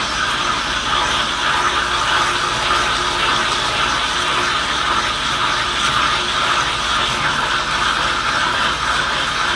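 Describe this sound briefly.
Cordless drill turning a diamond-coated hole saw, grinding steadily through half-inch aquarium glass, the cut kept wet.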